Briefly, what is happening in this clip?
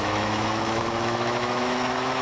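Small two-stroke Bambino go-kart engine running hard onboard. Its pitch climbs under acceleration several times and falls back between climbs, over constant road and wind noise.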